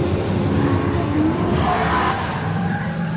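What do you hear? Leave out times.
Car running an autocross cone course, its engine revving up and falling back repeatedly as it accelerates and slows through the course.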